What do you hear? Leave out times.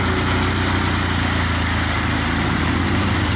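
ATV engine running steadily under load as the quad churns through deep mud and water, with mud and water splashing from the tyres.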